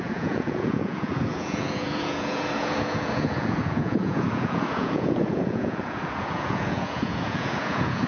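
Cars passing on a multi-lane highway: tyre noise swells and fades as vehicles go by. Strong wind buffets the microphone throughout. A faint steady engine hum joins for a second or two about one and a half seconds in.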